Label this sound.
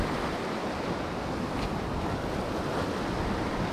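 ocean surf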